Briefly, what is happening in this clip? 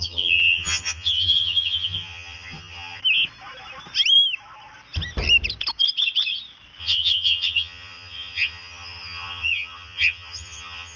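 Recorded birdsong, many short chirps and calls, played by a light-up birdhouse doormat's built-in sound unit.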